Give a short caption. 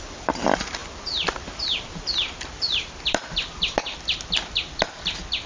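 A cleaver chopping raw chicken on a wooden chopping block.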